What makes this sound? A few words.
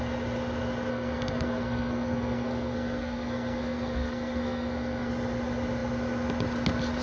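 microwave oven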